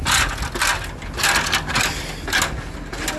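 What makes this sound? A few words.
footsteps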